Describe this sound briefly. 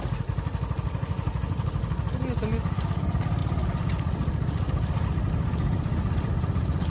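Motorcycle engine running steadily while under way, its rapid low firing pulses unbroken throughout, with a steady high buzz above it.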